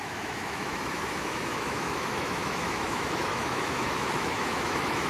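Fukiware Falls, a wide, low waterfall where the river pours into a cleft in its rock bed, giving a steady rush of falling water that grows slightly louder.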